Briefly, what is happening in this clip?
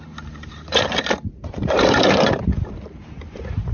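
Small hard objects scraping and clinking: toy cars and stones being moved by hand.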